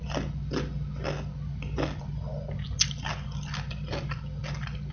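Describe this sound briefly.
Close-miked biting and chewing of a fresh cucumber slice.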